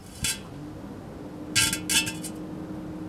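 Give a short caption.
Fake Nokia charger circuit board failing under overload: sharp crackling bursts of electrical arcing.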